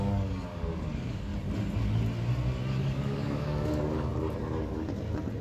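Car engine revving, its pitch rising and falling several times.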